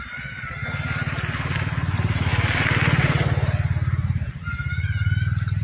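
A motorbike engine running as it passes, swelling to its loudest about three seconds in, dipping briefly, then coming up again before fading.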